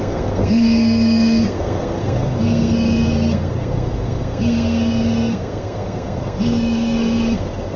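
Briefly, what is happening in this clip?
Mobile phone buzzing on vibrate with an incoming call.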